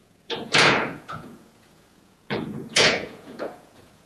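Foosball table in play: sharp knocks and clacks of the ball against the plastic figures, rods and table walls, in two quick bursts, the loudest just under a second in.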